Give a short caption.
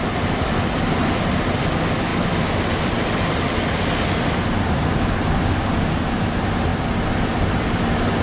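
John Deere S780 combine harvester running steadily, a constant drone with a few held hum tones and a broad hiss.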